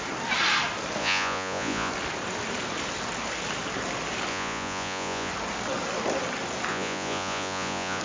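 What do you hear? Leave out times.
Steady rush of water, with onlookers' voices over it.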